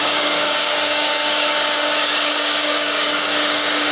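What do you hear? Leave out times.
CNC router spindle cutting through a particleboard sheet: a steady whine over a rushing, hissing cutting noise.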